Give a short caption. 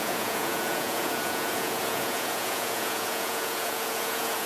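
Steady rushing of air from a printing press's blower and air-pump cabinets, with a constant hum underneath.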